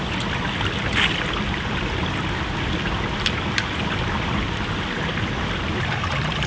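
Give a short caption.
Shallow creek trickling over rocks in a steady rush of running water, with a few faint clicks.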